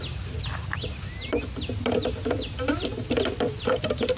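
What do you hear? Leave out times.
Irregular clicks, taps and small scrapes of hands handling a clear plastic jar and bamboo sticks bound with rubber bands, fitting the parts of a trap together.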